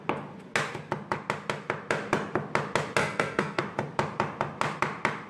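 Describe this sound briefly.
Kitchen knife chopping rapidly on a wooden cutting board, mincing garlic and ginger finely.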